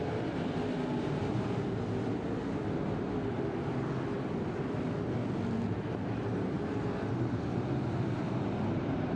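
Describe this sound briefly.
A field of V8-powered IMCA dirt-track race cars running at speed around the oval. Their engines blend into one loud, steady wall of sound.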